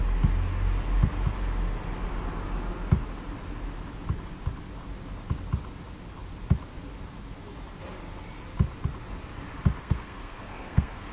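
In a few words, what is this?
background hum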